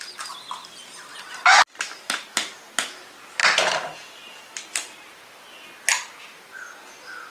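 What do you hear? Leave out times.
Eggs being cracked and separated by hand: a series of sharp taps and shell cracks.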